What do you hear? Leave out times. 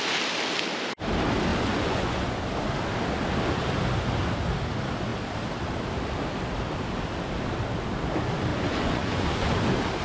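Sea surf surging and breaking against volcanic rocks.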